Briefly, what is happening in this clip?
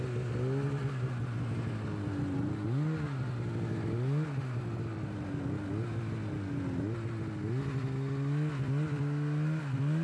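Snowmobile engine running as the sled travels. Its pitch drops and climbs again repeatedly as the throttle is eased and reopened.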